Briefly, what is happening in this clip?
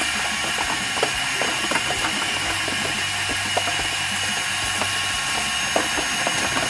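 Shop vacuum switched on and running steadily with a high motor whine, sucking sawdust out of a table saw's dust catch; many small ticks and rattles of chips and debris being pulled into the hose.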